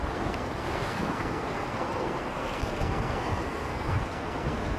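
Sea surf washing against a rocky shore, with strong wind buffeting the microphone in an uneven low rumble.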